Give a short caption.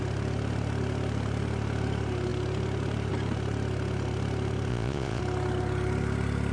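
Tractor engine running at a steady pitch under load, pulling a reversible plough through dry soil.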